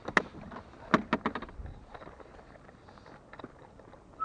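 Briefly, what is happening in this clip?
Knocks and clatter of fishing gear being handled and packed away: a plastic tackle box and its lid, and a fishing rod.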